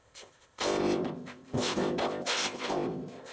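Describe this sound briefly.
Metal scraping and clanking as a part is pried loose inside a sheet-metal furnace cabinet: a few faint clicks.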